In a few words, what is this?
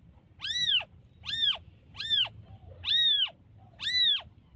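kitten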